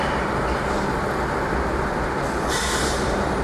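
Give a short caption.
Road traffic noise from passing vehicles on a busy road.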